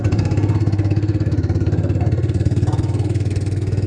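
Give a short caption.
Outrigger bangka boat's engine running.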